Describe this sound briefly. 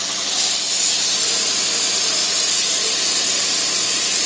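Gravity-feed spray gun hissing steadily as compressed air atomises paint onto a car bumper.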